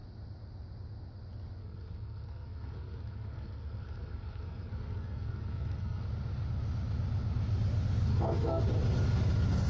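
Amtrak passenger train hauled by a P42DC diesel locomotive approaching, its rumble growing steadily louder as it nears. About eight seconds in, the locomotive's horn gives two quick taps, and the clatter of the passing train swells near the end.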